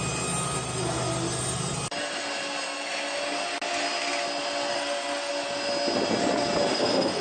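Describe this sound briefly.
Wood-Mizer LT70 band sawmill running, its band blade cutting a slab from a wet pine log.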